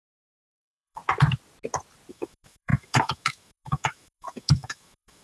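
Typing on a computer keyboard: faint, irregular key clicks, starting about a second in.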